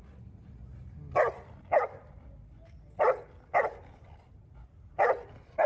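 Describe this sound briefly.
Dogs begging for food.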